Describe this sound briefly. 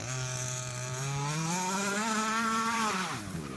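Small two-stroke gas engine of a 1/5-scale Maverick Blackout MT RC monster truck, fitted with a DDM Racing tuned pipe, revving up and down again and again as it drives, settling to a steady idle between bursts.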